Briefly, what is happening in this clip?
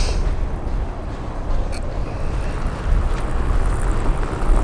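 Wind buffeting the camera microphone: a loud, gusting low rumble.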